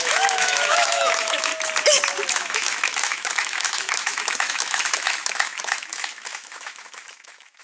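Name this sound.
applause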